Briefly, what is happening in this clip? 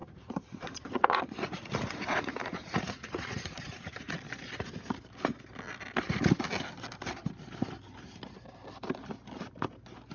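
Irregular scraping, rustling and clicking of packaging being handled as a 1:24 scale diecast car is worked out of its box.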